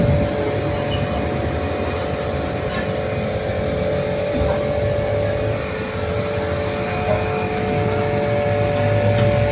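Clif Max domestic electric car washer running under load, its pump motor giving a steady hum while the gun sprays a high-pressure jet of water with a constant hiss.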